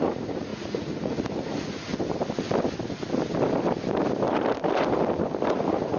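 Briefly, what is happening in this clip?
Gusty thunderstorm wind buffeting the camera microphone in irregular surges.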